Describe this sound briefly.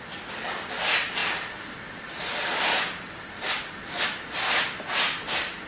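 Metal palette knife scraping and spreading thick acrylic paint across a canvas in short strokes, about ten in all.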